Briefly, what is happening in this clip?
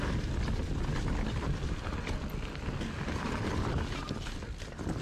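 Mountain bike rolling down a leaf-strewn dirt trail.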